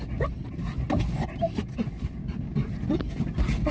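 A dog whining and yelping in short, high, excited cries, about five of them, over the low rumble of a slow-moving car.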